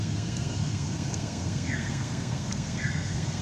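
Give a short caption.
A steady low rumbling noise.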